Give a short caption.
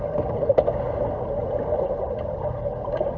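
Swimming-pool water heard through a camera sitting underwater: a steady muffled rushing with scattered sharp clicks and knocks.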